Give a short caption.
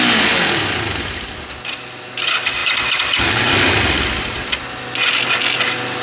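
Kawasaki Vulcan 500's parallel-twin engine running on the lift.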